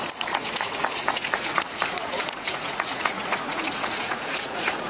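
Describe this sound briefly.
Footsteps of a column of soldiers marching on stone paving: a dense run of many boot strikes, with crowd voices and chatter around them.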